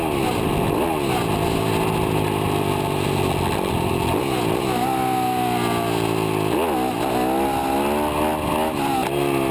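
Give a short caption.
YCF pit bike's single-cylinder four-stroke engine revving hard, rising and falling in pitch through gear changes at racing speed.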